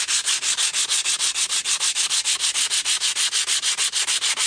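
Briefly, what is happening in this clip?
Dried wall putty being sanded by hand with sandpaper: rapid, regular back-and-forth scratching strokes, smoothing the putty before it is painted.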